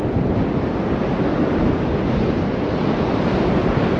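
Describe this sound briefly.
Steady wind rushing across the microphone.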